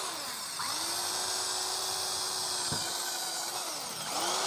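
Shopcraft electric drill's motor, its field coil freshly rewound, running with a steady whine while drilling a test hole. Its speed drops and picks back up twice, with a brief dip about three seconds in. The motor is working normally again.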